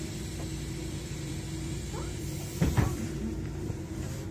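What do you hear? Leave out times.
Interior of a MAN city bus.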